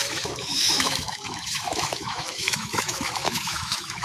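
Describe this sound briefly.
Feet wading through shallow water, with repeated splashing and sloshing at each step.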